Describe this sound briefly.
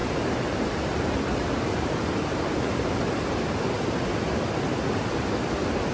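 Steady rush of a shallow rocky stream spilling white over rocks and a weir.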